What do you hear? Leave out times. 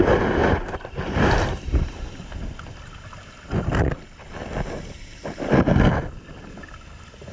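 Underwater sound of gold dredging: a steady wash of water noise with a faint machine hum from the suction dredge.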